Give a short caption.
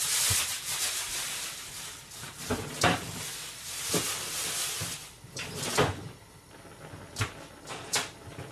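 Kitchen handling noise.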